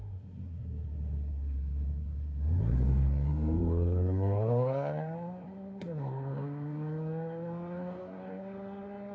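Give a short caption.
Porsche Macan 2.0T turbocharged four-cylinder with a catless downpipe and Fi Exhaust valved cat-back. A rev falls back.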